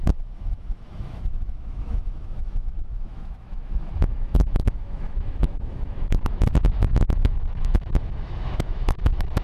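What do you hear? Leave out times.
Boeing 777-200's jet engines during the landing roll-out: a loud, deep rumble full of sharp crackling, typical of reverse thrust.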